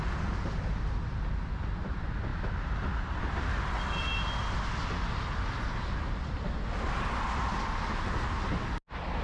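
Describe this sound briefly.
Norfolk Southern freight train rolling past below, a steady low rumble of its cars on the rails mixed with highway traffic, with two brief high squeals.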